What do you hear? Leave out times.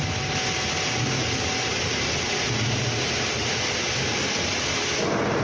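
Wind buffeting the microphone on an open ship's deck: a loud, steady rushing with uneven low rumbles.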